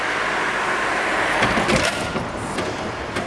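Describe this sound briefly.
Gotha tramcar easing up to its trailer for coupling: a rushing running noise builds.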